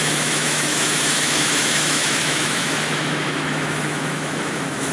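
High-pressure water jet spraying the concrete walls inside a water tower, rinsing off iron and manganese deposits: a steady hiss over a low machine hum. It cuts off suddenly near the end.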